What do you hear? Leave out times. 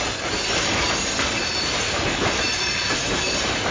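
Railway wagons rolling past at close range: a steady rush of steel wheels with repeated clacking over rail joints and thin, high-pitched wheel squeal.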